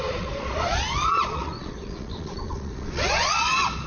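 5-inch FPV quadcopter's brushless motors revving in two short throttle blips, a whine that sweeps up in pitch and drops back each time; the second, about three seconds in, is the louder.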